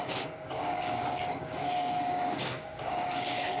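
HP large-format printer printing, faint: the print-head carriage whines steadily on each pass across the sheet, four passes of just under a second each with short pauses between, and two brief clicks.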